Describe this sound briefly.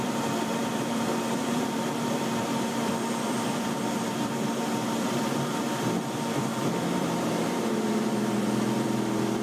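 BAC Strikemaster's Rolls-Royce Viper turbojet running at takeoff power, heard loud and steady inside the cockpit during the takeoff roll.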